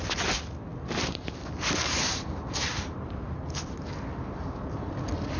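Hands raking and sweeping through dry, gritty sand-cement mix: irregular scratchy swishes and small crunchy clicks of grit, with one longer hissing sweep about two seconds in.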